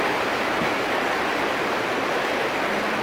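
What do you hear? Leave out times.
Rain falling steadily, an even, unbroken hiss.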